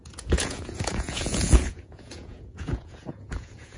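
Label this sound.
plastic sleeve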